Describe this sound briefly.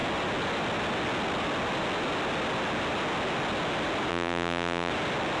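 Loud, steady, hissy noise of an RC Tiger Moth model plane's motor, propeller and rushing air, as picked up by a tiny onboard camera microphone.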